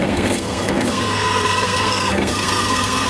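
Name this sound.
center punch, drill press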